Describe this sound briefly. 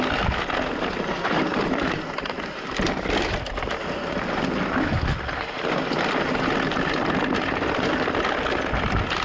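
Electric mountain bike ridden down a rocky dirt trail, picked up by a handlebar-mounted camera: continuous crunch of tyres on loose stones and soil, with many short knocks and rattles from the bike as it runs over rocks and bumps.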